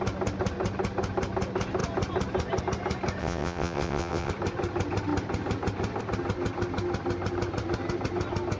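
Lanz Bulldog tractor's single-cylinder two-stroke hot-bulb engine running with a steady, rapid thumping beat of about six strokes a second.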